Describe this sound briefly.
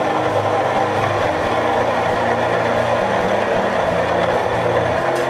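Homemade roller grain mill running steadily, crushing malt into cracked grist with a dense, even grinding noise.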